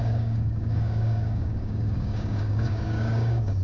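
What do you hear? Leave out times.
Vauxhall 2.3 XE four-cylinder race engine on individual throttle bodies in a Toyota Starlet KP61, heard from inside the cabin on track. The engine note repeatedly climbs under acceleration and drops sharply at shifts and lifts.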